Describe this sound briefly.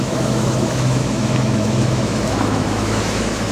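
Boat engines running steadily as motor boats pass on the water, with water wash and wind on the microphone.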